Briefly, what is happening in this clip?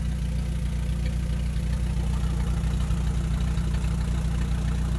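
Isuzu Crosswind's engine and drivetrain running steadily with the wheels off the ground and the drive shaft spinning, a loud, even low drone. It is a dry run to check the drive shaft for imbalance.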